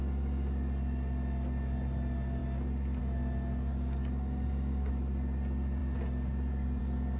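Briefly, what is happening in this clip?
Kubota BX23S tractor-loader-backhoe's three-cylinder diesel engine running steadily under load while the backhoe digs at a tree stump's roots.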